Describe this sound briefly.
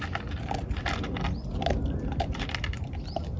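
A dog eating from a plastic bowl.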